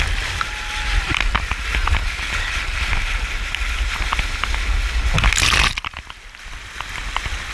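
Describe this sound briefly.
Breaking surf rushing and splashing around a bodyboard as it rides whitewater, heard close from a board-mounted action camera at water level, over a steady low rumble.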